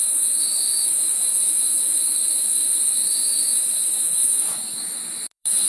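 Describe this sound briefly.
Night insects chirping in a chorus.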